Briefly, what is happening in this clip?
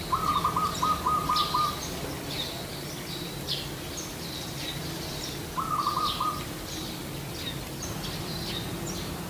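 Zebra dove (perkutut) giving its rapid staccato trilled coo.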